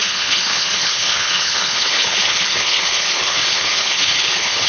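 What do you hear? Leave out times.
Angle grinder with a yellow abrasive disc running steadily against a steel ball-peen hammer head, sanding and polishing it: a continuous hiss of abrasive on metal over a faint motor whine that wavers slightly as the pressure changes.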